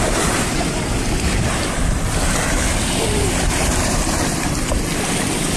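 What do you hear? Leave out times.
Small waves washing on a sandy shore.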